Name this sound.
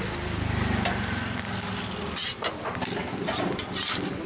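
spatula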